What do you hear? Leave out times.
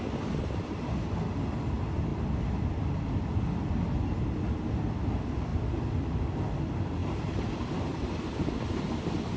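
Passenger train running on the line, heard from inside a carriage with open windows: a steady rumble of wheels on the rails.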